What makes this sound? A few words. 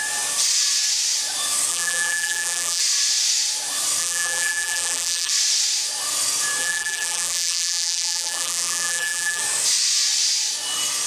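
CNC router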